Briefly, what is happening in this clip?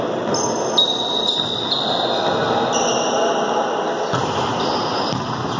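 Volleyball rally in a gymnasium.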